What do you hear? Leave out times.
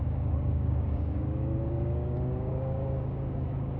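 Road traffic: a steady low engine drone, with engine notes that glide slowly up and down as vehicles pass.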